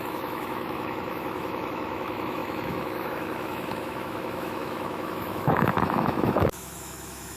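Small outboard motor idling steadily. About six seconds in, a loud clatter of handling noise lasts about a second, and then the idle goes on more quietly.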